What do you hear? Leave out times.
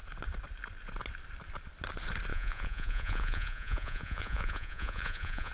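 Mountain bike riding fast down a dirt and gravel trail: wind buffeting the microphone as a steady low rumble.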